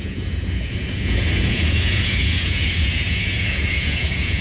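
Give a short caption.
Freight cars rolling past close by: a steady low rumble of steel wheels on rail, with thin high wheel squeals coming and going.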